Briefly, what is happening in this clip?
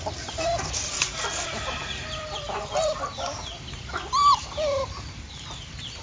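Chickens clucking, with short rising-and-falling calls scattered throughout.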